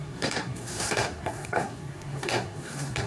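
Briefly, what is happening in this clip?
A spoon stirring curd into cooked barley in a pan. It makes irregular clicks and scrapes against the pan.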